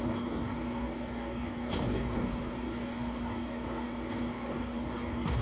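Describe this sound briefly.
Mack LEU garbage truck's engine idling steadily, with a few sharp thumps and knocks as bulk items are thrown into the front-mounted Curotto Can.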